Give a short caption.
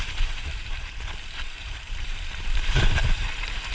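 Downhill mountain bike riding fast over a loose dirt and gravel track: a steady crunch of tyres on stones with wind rumble.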